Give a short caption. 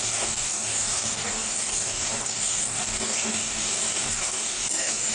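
Bhatura deep-frying in hot oil in a steel kadhai: steady sizzling and crackling as the dough is pressed down with a slotted metal spoon, with a couple of sharp metal clicks from the spoon against the pan.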